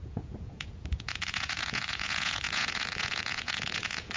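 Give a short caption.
Ground firework crackling with a dense stream of rapid pops.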